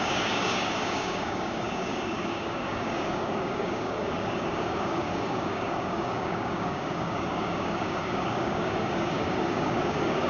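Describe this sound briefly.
Twin jet engines of a Boeing 737 airliner at low taxi power as it rolls slowly along the runway and turns.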